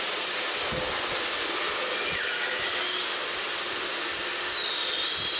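Hair dryer running at full blast, its nozzle pushed into a polythene bag to burn it: a steady rushing of air, with a faint high whine that sinks slightly late on and a few low thumps.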